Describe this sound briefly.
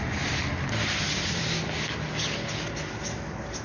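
Rubbing and rustling handling noise on a handheld phone's microphone.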